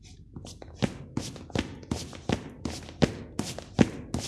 Running indoors on a concrete floor